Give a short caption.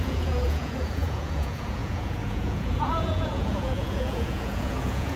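Street traffic noise: a steady low vehicle engine rumble, with people talking faintly in the background.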